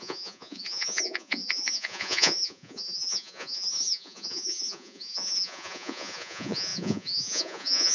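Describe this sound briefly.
Young pigeons cooing.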